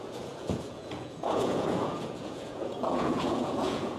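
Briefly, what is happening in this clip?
Bowling-centre lane noise: balls rolling and pins crashing on neighbouring lanes, with three louder swells and a sharp thud in between.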